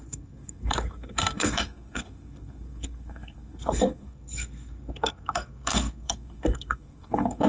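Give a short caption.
Plastic Lego bricks handled and pressed together: irregular small clicks and taps.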